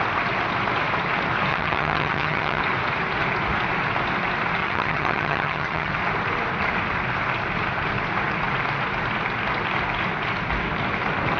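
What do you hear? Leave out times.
A large assembly of legislators applauding.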